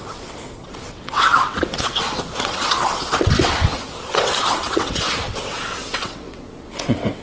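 Soft shuffling, brushing and light thuds of hands and feet on the floor as a person moves through a low crouched floor-work movement, with a couple of firmer thumps and a sharp tap near the middle.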